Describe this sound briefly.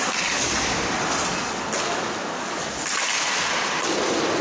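Ice hockey play: skate blades scraping the ice.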